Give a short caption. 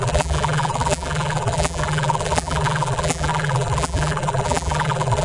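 1929 Maytag Model 92 single-cylinder two-stroke engine running steadily.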